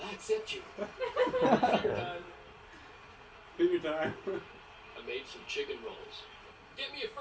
Qualla Dr. Boulder CO - PWR OUT!